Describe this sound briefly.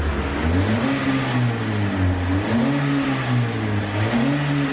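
Toyota Yaris four-cylinder engine revved repeatedly through an aftermarket NDK Pro-Drift muffler, with the stock resonator and header still fitted.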